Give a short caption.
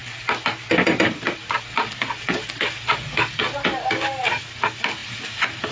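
Spatula scraping and knocking against a nonstick frying pan in quick, irregular strokes while the mixture of egg, chicken and grated squash sizzles as it fries.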